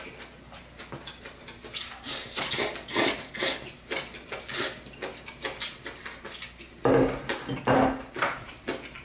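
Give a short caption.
Close-miked chewing and wet mouth sounds of a person eating, mixed with light clinks of a fork and dishes.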